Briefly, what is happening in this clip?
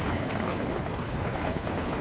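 Motorcycle engine accelerating hard, its pitch climbing in rising sweeps through the gears, under heavy wind rush on the helmet microphone.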